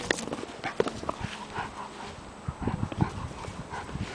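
A dog nosing and pawing a plastic soccer ball across grass: irregular knocks and taps of the ball against its head and paws, a quick cluster near the start and more around three seconds in.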